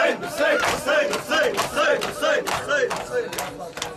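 A group of men chanting in unison in a repeating rising-and-falling phrase while beating their chests with open hands in rhythm (matam). The chant and the slaps fade near the end.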